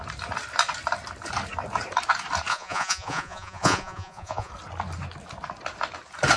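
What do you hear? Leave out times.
A puppy making small noises amid light clicks and scuffles.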